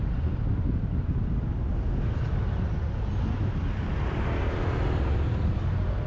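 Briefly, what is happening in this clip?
Steady traffic noise of cars and motorbikes mixed with wind rumbling on the microphone, heard while riding along a busy road.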